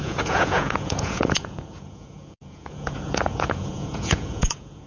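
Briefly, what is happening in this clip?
Scattered sharp clicks and light knocks at irregular intervals, over a faint low hum and hiss.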